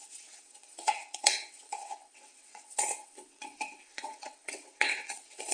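Tarot cards being handled and laid down: a string of faint, irregular clicks and taps.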